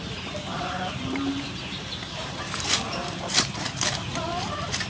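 A cleaver chopping through crispy fried pork belly on a wooden board: about half a dozen crunchy cuts through the crackling in the second half. Short animal calls in the background.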